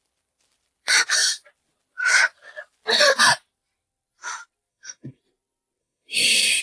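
A young woman gasping for breath in a series of short, breathy gasps, with a longer hissing breath near the end.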